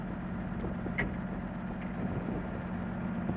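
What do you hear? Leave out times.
John Deere 7230R tractor's six-cylinder diesel engine running steadily at idle, with two sharp clicks.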